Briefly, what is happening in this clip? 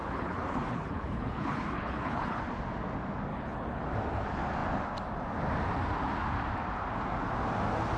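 Traffic on a city street: cars passing one after another, their tyre and engine noise swelling and fading over a steady roadway hum.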